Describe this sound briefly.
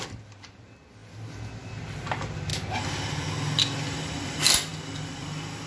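Pneumatic impact wrench undoing the transmission case bolts in loud bursts.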